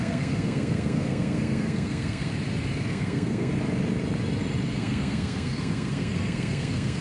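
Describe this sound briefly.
Engines of a large column of motorcycles running together at riding speed: a steady, loud drone whose pitch wavers as riders ease on and off the throttle.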